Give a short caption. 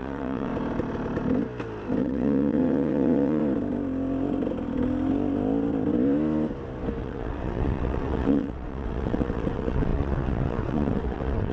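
KTM dirt bike engine under way on a dirt trail. It cuts in suddenly.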